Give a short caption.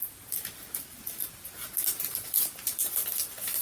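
Pokémon card booster pack's foil wrapper crinkling and trading cards being handled: irregular short crackles and flicks.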